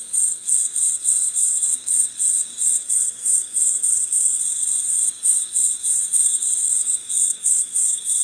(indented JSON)
{
  "title": "Iracambi - nocturnal conversations",
  "date": "2017-01-28 20:35:00",
  "description": "recorded at Iracambi, an NGO dedicated to preserve and grow the Atlantic Forest",
  "latitude": "-20.93",
  "longitude": "-42.54",
  "altitude": "814",
  "timezone": "America/Sao_Paulo"
}